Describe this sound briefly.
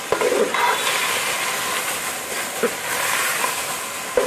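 Chicken frying in a metal pot with ginger-garlic paste, a steady sizzle.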